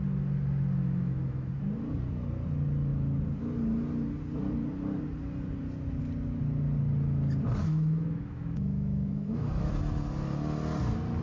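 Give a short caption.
Dodge Challenger R/T's 5.7-litre (345 cu in) Hemi V8 heard from inside the cabin with the windows cracked. The engine note rises and falls in pitch several times as the car accelerates and shifts through the gears.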